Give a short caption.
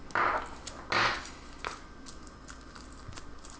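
Plastic shrink wrap crinkling and tearing as it is peeled off a deck of cards, a run of small crackles with a few sharper rips.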